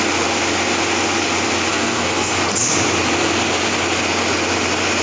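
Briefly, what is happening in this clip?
Trailer-mounted diesel concrete pump running steadily under load.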